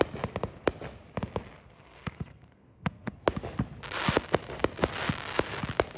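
Aerial fireworks bursting: a rapid, irregular run of sharp bangs that thins out around the middle, then a dense hiss with more bangs from about four seconds in.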